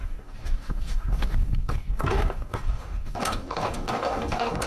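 Basketball bouncing and thudding on an asphalt court, several separate thumps with the loudest about two seconds in, followed by a steadier rattling sound.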